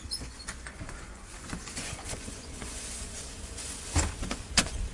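Rustling and knocking of someone moving about while carrying a handheld camera, with two sharp knocks near the end, about half a second apart.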